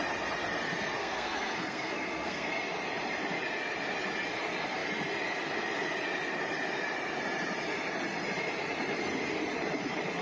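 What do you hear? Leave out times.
Container freight train hauled by an EF210 electric locomotive rolling past: a steady loud rumble and rattle of wagon wheels on the rails.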